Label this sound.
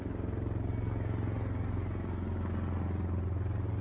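helicopter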